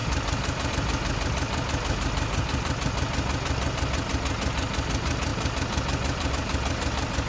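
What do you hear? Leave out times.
Volkswagen Golf petrol engine idling with a steady, even pulse, running on three cylinders: one cylinder is dead for lack of spark, which the mechanic puts down to a damaged ignition coil.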